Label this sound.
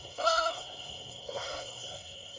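dog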